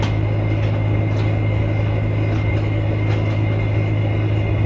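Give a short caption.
A steady low electrical hum with a faint high whine over it, broken by a few soft clicks.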